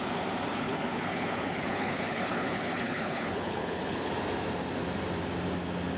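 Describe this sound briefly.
Pioneer 200 light aircraft's piston engine and propeller droning steadily, heard from inside the cockpit.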